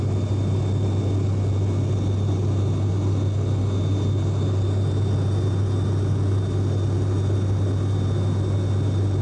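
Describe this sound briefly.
Cabin drone of an ATR 42-600 turboprop in flight: the propellers make a steady low hum with rushing air noise, plus a faint thin whine above it.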